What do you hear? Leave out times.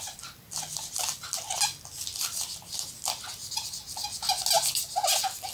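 Writing by hand with a pen: a run of faint scratchy strokes.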